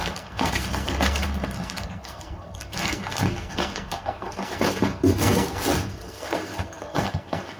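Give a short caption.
A kitchen knife cutting and tearing open a cardboard product carton, with crinkling packaging and the knocks and scrapes of handling.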